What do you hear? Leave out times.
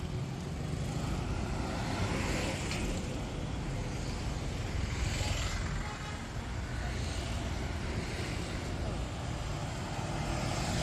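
Road traffic: a steady low engine and road rumble, with buses, cars and motorbikes passing several times and swelling louder as each goes by.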